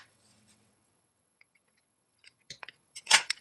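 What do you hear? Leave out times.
Hands handling and working small parts: scattered clicks, taps and short scrapes.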